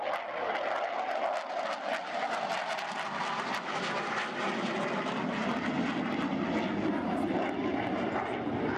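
Jet fighter flying by with loud, continuous engine noise. The sound drops lower in pitch in the second half as the aircraft passes.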